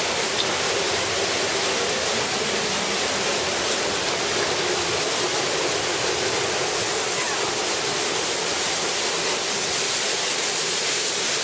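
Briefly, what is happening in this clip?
Tunnel Falls on Eagle Creek, a waterfall, rushing steadily into the pool below: a constant, even roar of falling water.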